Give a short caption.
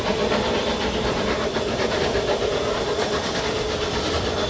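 A narrow-gauge steam train rolling along the track, heard from an open passenger car: a steady rumble of wheels on rail with clickety-clack and some steam hiss.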